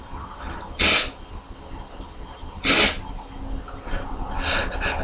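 A person sneezing twice, about two seconds apart, each a short loud blast, then a few quieter short breaths near the end.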